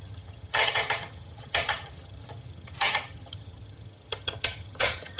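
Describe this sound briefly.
Irregular sharp clicks and taps of a small screwdriver and screws working against an SSD's mounting bracket and a laptop's plastic drive bay as the drive's screws are fastened.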